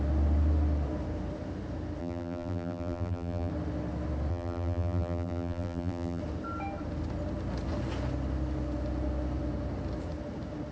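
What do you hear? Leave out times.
Nova Bus RTS transit bus with a Cummins ISC diesel, heard from the back seats.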